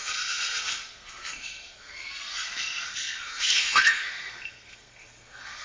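African grey parrot squawking in several harsh calls, the loudest about four seconds in.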